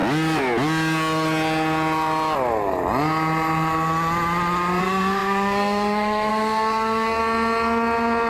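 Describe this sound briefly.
Small two-stroke gas engine of a 1/5-scale Redcat Rampage MT RC monster truck running under throttle.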